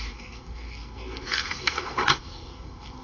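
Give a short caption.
A small plastic container of sequins is handled and opened with a loud crackly snap, and sequins are shaken out onto slime.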